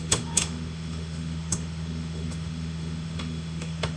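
Sharp small clicks and taps from a screwdriver and fingers handling a laptop's plastic case: three quick ones at the start, one more after a second and a half, and two near the end, over a steady low hum.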